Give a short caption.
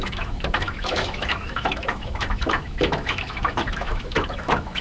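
Lake water splashing and dripping in many small irregular splashes as a pool-noodle float and its wet line are hauled out of the water into a small boat, over a steady low wind rumble on the microphone.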